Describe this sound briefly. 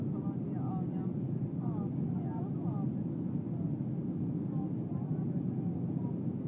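Steady low cabin noise of a Boeing 737 airliner in flight, engine and airflow noise heard from inside the cabin during descent, with faint passenger voices underneath.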